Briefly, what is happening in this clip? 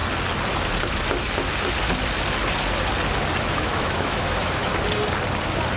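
Hot oil in a commercial deep fryer sizzling and bubbling steadily around whole chickens, with a few faint clicks.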